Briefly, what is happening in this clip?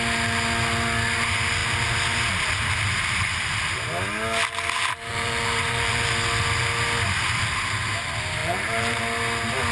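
A racing runabout jetski's engine, close up, revving hard and held at full throttle.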